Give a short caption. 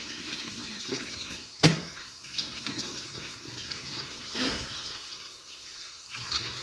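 Bathroom sink tap running while water is scooped and splashed onto a face to rinse off face wash, with irregular louder splashes.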